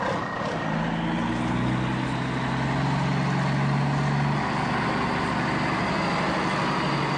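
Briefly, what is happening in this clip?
A brief wavering, voice-like grumble.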